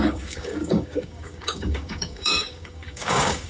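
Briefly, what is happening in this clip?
Chopsticks and a ceramic plate knocking and clinking a few separate times as the emptied plate is handled and set down.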